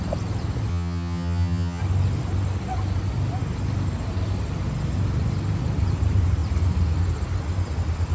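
Steady high-pitched drone of insects in the surrounding vegetation, with a low rumble underneath.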